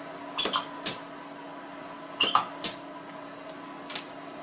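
Foot-pedal pneumatic solder-paste dispenser firing short puffs of air through the syringe: two pairs of sharp hissing clicks, each pair about half a second apart, then a fainter one near the end, over a steady low hum.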